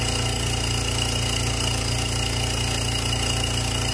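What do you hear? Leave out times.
Electric vacuum pump running with a steady low hum, pulling a vacuum on a filter flask to draw diluted perfume through filter paper.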